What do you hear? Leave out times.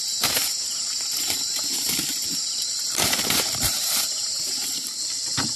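Steady high-pitched chorus of insects, with irregular knocks and clattering rustles of dried corn cobs being handled and bagged.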